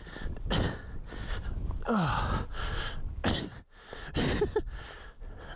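A dirt-bike rider winded after a crash in the snow, gasping and breathing hard with short grunts, among crunching of snow. No engine is heard running.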